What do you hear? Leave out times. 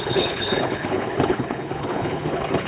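Tuk tuk riding over a bumpy street, its body rattling and rumbling steadily amid street traffic.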